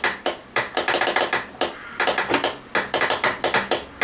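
A Morse telegraph straight key being tapped by hand, its lever clicking quickly against its contact in uneven bursts with short pauses between them. The key makes bare mechanical clicks with no beep tone.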